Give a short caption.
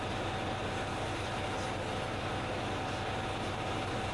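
Mizushima Rinkai Railway MRT300 diesel railcar's engine running at a steady, unchanging pitch, a low hum with a clear mid-pitched tone over it.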